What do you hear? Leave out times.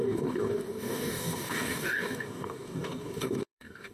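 Underwater ambience picked up through a camera housing: a steady low rushing of water with fine crackling and several short bursts of hiss. It drops out abruptly a few times.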